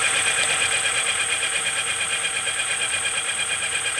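Swagtron EB5 e-bike's brushless DC motor spinning the unloaded wheel at steady full-throttle speed, about 518 RPM, on a 36-volt brushless controller. It makes a steady electric whine made of several high tones.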